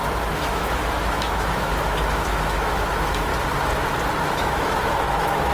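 Steady outdoor background noise, even throughout, with a few faint short high ticks.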